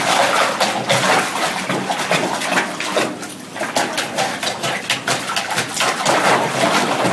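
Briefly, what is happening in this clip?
A dog pawing and digging in a rubber water trough, the water splashing and sloshing continuously.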